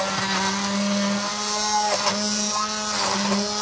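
Hand-held immersion blender running in a pot of cooked tomato and pepper sauce, puréeing it. Its motor gives a steady hum that wavers briefly every second or so as the blade takes in chunks of vegetable.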